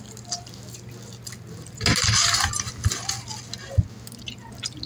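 Hands squeezing and rubbing raw chicken wings with salt and pepper: one wet, squelching rush about two seconds in, with a few light clicks of handling, quiet in between.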